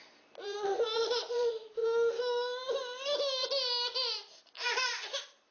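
Baby crying: one long drawn-out wail lasting about four seconds, then a shorter wail near the end.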